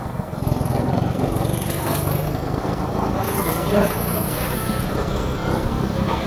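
Go-kart's small engine running steadily under way, heard from the driver's seat, with one brief sharp knock about four seconds in.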